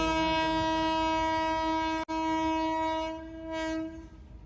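Horn of an approaching electric locomotive: one long steady blast of about four seconds, fading out near the end.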